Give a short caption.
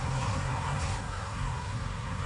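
JCB 3DX backhoe loader's diesel engine running steadily under load while the backhoe digs.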